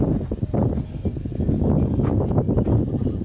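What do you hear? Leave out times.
Footsteps on wooden deck boards and camera handling knocks, uneven and irregular, over a steady low rumble on the microphone.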